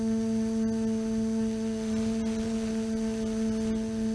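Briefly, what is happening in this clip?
TBS Discovery quadcopter's brushless motors and propellers droning at a steady pitch while hovering, heard loud from the camera on the drone, with a low rumble underneath.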